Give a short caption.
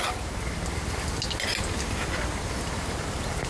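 Food frying in a pan.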